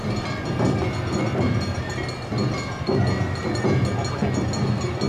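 Awa Odori hayashi band playing: taiko drums beating a steady two-beat marching rhythm, a heavy stroke about every three-quarters of a second, with steady higher ringing tones over the drums.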